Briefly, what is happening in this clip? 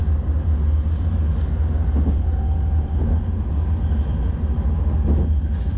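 Tokaido Shinkansen bullet train running, heard inside the passenger car: a steady low rumble with scattered clicks and knocks from the wheels on the track.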